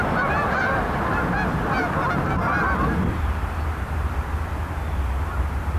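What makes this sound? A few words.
goose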